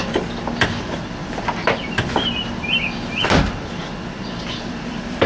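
A front door's brass handle and latch clicking and knocking as a small child works the door, several sharp knocks with the loudest about three seconds in, and short high chirps around them.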